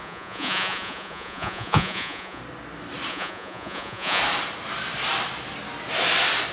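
Handling noise from a desktop PC tower case being turned around: one sharp knock about one and a half seconds in, and several short swishes.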